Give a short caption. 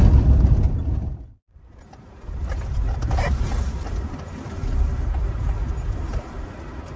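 Vehicle driving, a loud low rumble with mechanical rattling.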